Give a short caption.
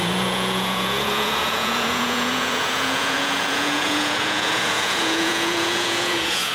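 BMW M235i's turbocharged 3.0-litre straight-six, breathing through a Scorpion cat-back exhaust, at full throttle on a rolling-road dyno.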